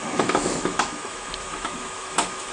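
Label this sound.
clicks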